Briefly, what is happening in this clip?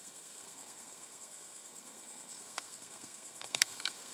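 Crickets chirring in a steady, high, fast-pulsed drone, with a few sharp clicks.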